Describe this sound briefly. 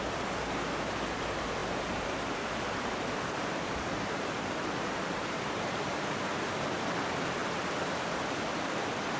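Shallow river babbling over rock ledges and stones: a steady, even rush of water.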